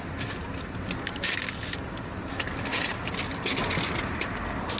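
Low steady rumble inside a parked car, with scattered clicks and rustling as items are handled at the car window.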